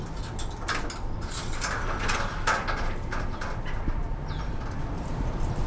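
Glass sliding door and metal security grille being unlatched and slid open: a run of clatters and scraping over a steady low rumble. A bird gives a short falling chirp about four and a half seconds in.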